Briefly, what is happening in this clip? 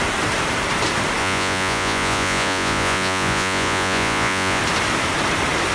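Steady rain: an even, continuous hiss with no let-up and no thunderclap.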